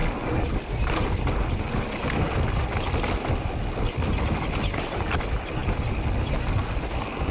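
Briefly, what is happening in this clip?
Mountain bike descending a dirt forest trail: wind rumble on the microphone and tyres on dirt, with frequent short knocks and rattles from the bike over bumps.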